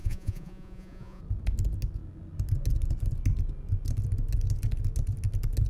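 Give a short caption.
Typing on a computer keyboard: irregular key clicks, with low thuds from the desk underneath.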